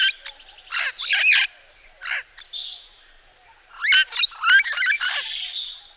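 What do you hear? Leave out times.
Parrots and macaws calling.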